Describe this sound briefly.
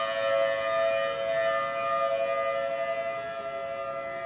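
Outdoor electromechanical civil defense sirens, chiefly a Federal Signal Model 5 and a Federal Signal Thunderbolt, sounding together at full speed in a steady blended wail of two held pitches.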